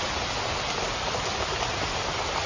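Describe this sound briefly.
Steady rain falling, a constant even hiss of many drops with no let-up.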